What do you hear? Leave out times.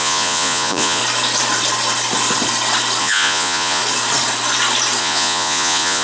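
Aquarium filter water trickling steadily over a low electrical hum.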